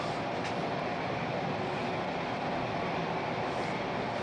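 Bombardier T1 subway car running at speed through a tunnel, heard from inside the car: a steady noise of wheels on rail and running gear, with one sharp click a little under a second in.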